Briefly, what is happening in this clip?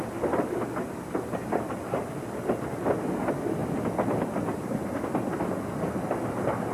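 Freight cars rolling past close by.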